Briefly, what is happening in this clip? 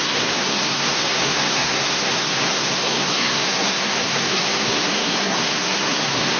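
Steady, even rush of flowing creek water, unbroken and without change in level.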